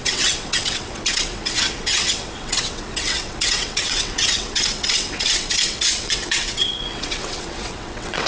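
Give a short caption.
Wire whisk beating milk into mashed potato flakes in a disposable aluminium foil pan.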